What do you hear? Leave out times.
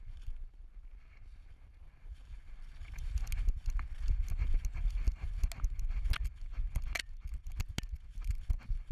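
Camera-eye sound of a dog running flat out through dry fallen leaves, with a GoPro Hero3 strapped to her back: a constant jostling rumble and wind on the microphone, with quick crunching and rustling of leaves and twigs underfoot.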